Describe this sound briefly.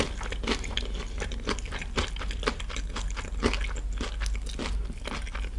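Close-miked crunching and chewing of a crispy fried chicken drumstick dipped in cheese sauce.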